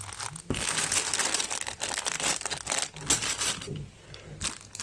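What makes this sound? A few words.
plastic packaging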